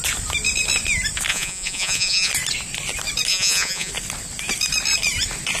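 Short animal calls repeating every second or so, each bending up and down in pitch, over a steady high whine and scattered light clicks.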